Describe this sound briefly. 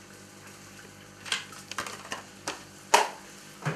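A metal fork clicking and knocking lightly against a ceramic plate and the potatoes as butter is pushed off onto them, about half a dozen irregular taps.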